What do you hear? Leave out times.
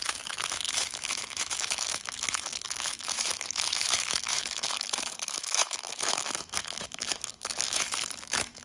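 Thin clear plastic parts bag crinkling and rustling steadily as it is handled and torn open.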